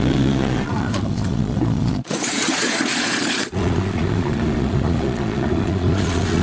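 Charter fishing boat's engine running steadily at trolling speed, a low even drone. It drops away for a moment about two and a half seconds in, leaving only a high hiss, then comes back.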